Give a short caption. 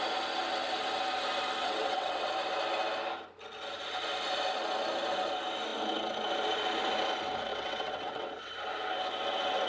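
A 1/8-inch parting tool cutting into a spinning wooden spoon blank on a wood lathe.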